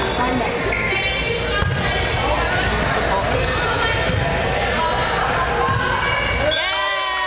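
Indoor volleyball play in a gymnasium: the ball being hit and bouncing, with players' calls and voices throughout. A loud, drawn-out shout comes near the end.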